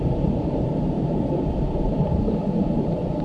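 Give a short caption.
A steady, muffled low rumbling noise with almost nothing above about 1 kHz and a few faint clicks. It sounds like a faulty audio recording rather than clear sounds from the match.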